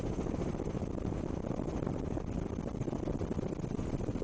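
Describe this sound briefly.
Steady rotor noise of a helicopter or drone in flight, heard from on board: an even, deep rushing with a faint thin high whine over it.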